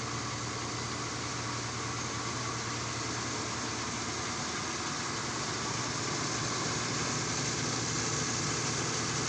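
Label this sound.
truck engine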